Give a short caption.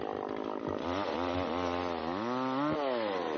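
Chainsaw cutting fallen branches, its engine revving up and dropping back again and again, with three clear rev sweeps and steadier high running under load in between.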